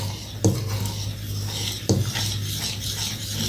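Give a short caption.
A long steel spoon stirring thick fermented dosa batter in a stainless steel pot to mix in salt: a wet scraping against the pot's sides and bottom, with several clinks and knocks of the spoon on the pot.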